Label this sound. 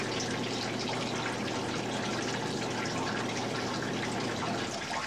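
model waterfall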